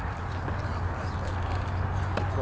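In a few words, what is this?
baseball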